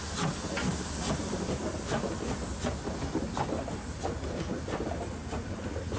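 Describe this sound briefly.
DR class 52 2-10-0 steam locomotive setting off light engine, its open cylinder drain cocks hissing steam.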